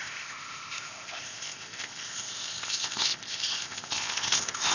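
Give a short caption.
Small die-cast toy cars rolled and set down on a plastic toy car-carrier truck, their wheels clicking and rattling over the ribbed plastic deck in irregular bursts.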